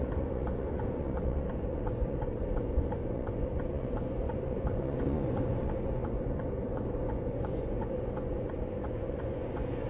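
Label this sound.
turn signal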